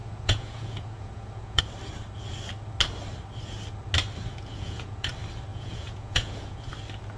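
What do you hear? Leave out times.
Acrylic paint being worked over a gel printing plate.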